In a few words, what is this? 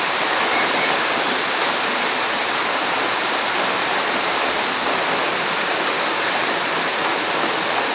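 rain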